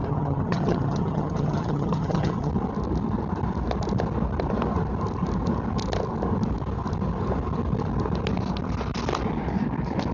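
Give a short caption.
Car driving along a road, with a steady rumble of engine and tyres heard from inside the cabin.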